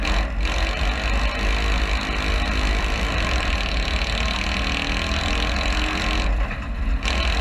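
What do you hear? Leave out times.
A Citroën 2CV cross race car's air-cooled flat-twin engine running hard, heard from inside the cabin.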